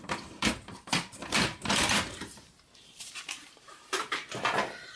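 A desktop power supply unit being handled as it is lifted out of a small form factor PC case and put aside: a string of knocks and clatter of metal housing against chassis, loudest in the first two seconds, then a few fainter taps.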